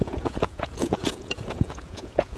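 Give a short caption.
Close-up slurping of thin vermicelli noodles out of a soupy bowl, with wet sucking and chewing in irregular bursts.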